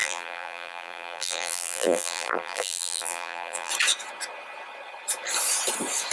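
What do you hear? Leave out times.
Pages of a large photobook being turned by hand: several swishing rustles of paper, with a few light taps and flicks between them.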